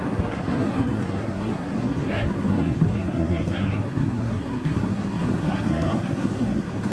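Wind buffeting an action camera's microphone while riding a road bike at speed, a steady low rushing rumble.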